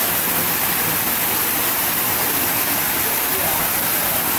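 Water pouring from spring-fed spouts and splashing into a bathing pool: a steady, even splashing.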